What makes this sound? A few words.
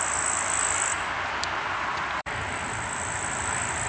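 insects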